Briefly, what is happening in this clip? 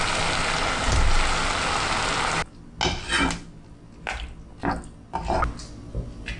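Sliced onions sizzling in oil in a pot, stirred with a wooden spatula, with occasional taps of the spatula against the pot.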